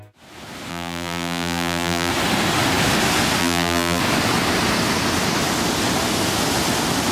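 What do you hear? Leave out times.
Rushing water of river rapids and a waterfall.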